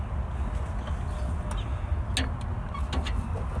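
Plastic water-line tubing and push-fit fittings being handled at a hose faucet: a few faint clicks over a low steady rumble.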